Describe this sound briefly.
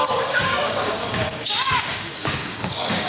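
Basketball bouncing on a hardwood gym floor during play, with players' voices echoing in a large hall.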